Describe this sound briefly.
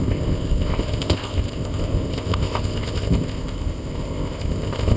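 Mountain bike riding down a dirt singletrack: steady wind rumble on the microphone and knobby tyres rolling over the trail.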